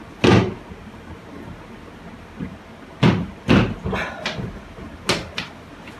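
A series of sharp knocks and bumps against the whiteboard stand as the toy puppets are handled over its top edge. One loud knock comes about half a second in, two more follow close together later on with a short rattle after them, and two lighter knocks come near the end.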